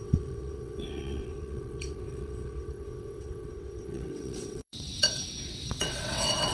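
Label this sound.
metal pipe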